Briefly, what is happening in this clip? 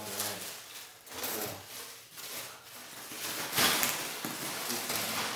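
Polystyrene packing peanuts and plastic bubble wrap rustling and crackling irregularly as hands dig through them in a cardboard box.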